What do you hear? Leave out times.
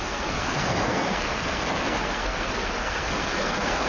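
Ocean surf.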